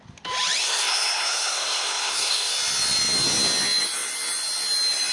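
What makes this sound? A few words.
circular saw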